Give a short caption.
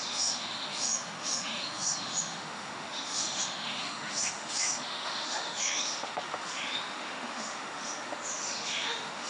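Small birds chirping and singing over steady background hiss, a dense run of short, high chirps.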